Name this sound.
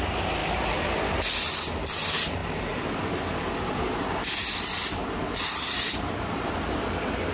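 spray gun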